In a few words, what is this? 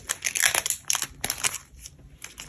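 foil wrapper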